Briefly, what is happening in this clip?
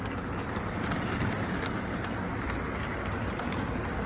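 Model train running on its track: a steady rumble of wheels and motor, with many small, irregular clicks as the wheels cross the rail joints.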